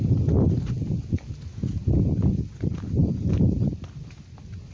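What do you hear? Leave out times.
Footsteps crunching and scuffing on a dry, leaf-littered dirt trail going downhill, close to the microphone.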